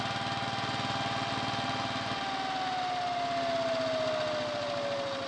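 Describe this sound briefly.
Single-cylinder diesel engine of a VST power tiller running at raised throttle with a steady whine.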